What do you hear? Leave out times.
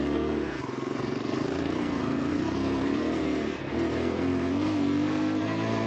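Kawasaki KLX140RF dirt bike's single-cylinder four-stroke engine under way.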